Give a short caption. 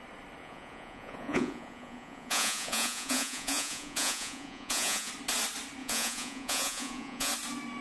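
A micro turbojet engine is being spun up with compressed-air blasts at its intake.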